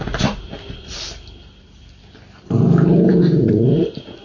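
A small dog vocalizing: one drawn-out growl-like call, rising then falling in pitch and lasting about a second and a half. A short knock comes about half a second in.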